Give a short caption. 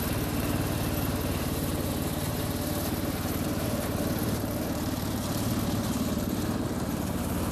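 1983 John Deere 214 garden tractor's single-cylinder Kohler engine running steadily and smoothly as the tractor is driven along.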